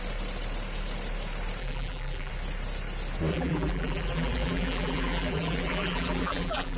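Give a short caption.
A steady drone of an engine or heavy machinery running with a low hum.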